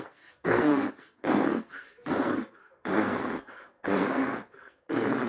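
A man blowing hard at close range into a phone microphone in repeated forceful puffs, about seven in six seconds, each around half a second long, with a raspy vocal buzz in some of them.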